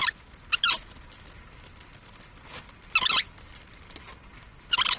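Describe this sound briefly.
Felt-tip marker squeaking across paper in short drawing strokes, with pauses between.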